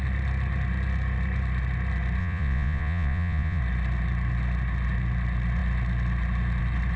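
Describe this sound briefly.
Motorcycle engine running at a steady cruise, with wind noise on the bike-mounted camera's microphone; the engine note changes only a little as the road curves.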